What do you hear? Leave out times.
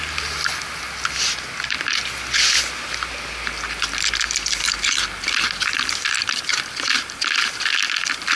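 Wild boar crunching dry pellet food from a plastic bowl.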